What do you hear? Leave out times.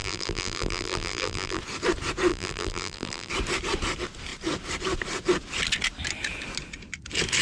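Hand-held folding saw cutting through a piece of firewood in quick, even back-and-forth strokes.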